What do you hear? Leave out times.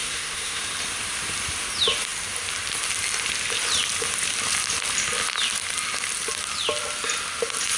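Sliced onions, green chillies and curry leaves sizzling steadily in hot oil in a metal kadai. A wooden spatula stirs them, scraping and tapping against the pan many times.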